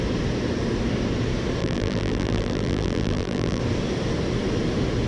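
Steady, loud roar of river water pouring through the open spillway gates of a dam and churning below them, deep and rumbling.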